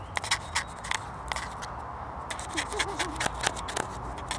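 A lemur's paws and fur scratching and rubbing directly against the camera's microphone, an irregular run of sharp, scratchy clicks.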